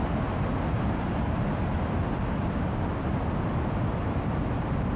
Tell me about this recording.
Ein kalte Wind blähst durch eine Baumgruppe. November 1998